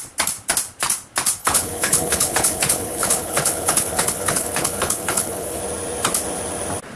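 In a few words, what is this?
nail gun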